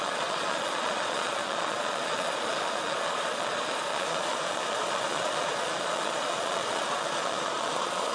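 Bissell OptiClean 1535 bagless canister vacuum's motor running steadily, a loud rush of air with a constant whine. Near the end the level drops and the whine falls in pitch as the motor winds down.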